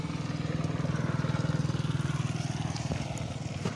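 A small engine running steadily with a rapid low putter, swelling over the first couple of seconds and then easing off. A couple of faint clicks near the end.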